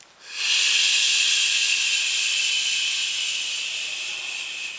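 A long hissing breath blown out through the teeth, a controlled exhale as the hands press into the abdomen. It starts about half a second in and slowly fades.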